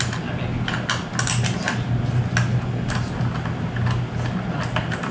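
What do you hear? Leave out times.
Small precision screwdriver working screws on a RED Epic-MX camera body: a run of light, irregular metal clicks and ticks, over a steady low hum.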